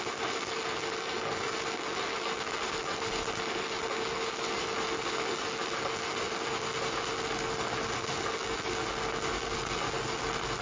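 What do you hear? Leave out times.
Stick-welding arc from a Jasic ZX7-200 Pro inverter welder burning a 3.2 mm electrode on steel plate. It burns steadily and evenly without breaking, with a faint steady tone underneath.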